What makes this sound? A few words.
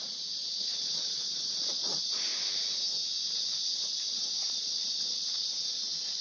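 insects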